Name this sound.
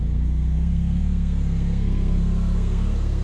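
UTV engine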